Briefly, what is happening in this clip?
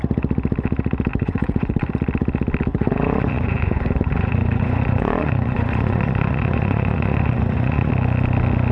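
Big-bore Suzuki DR-Z400S single-cylinder four-stroke dirt bike engine with a full Yoshimura off-road exhaust, running as it is ridden off road, its note changing with the throttle.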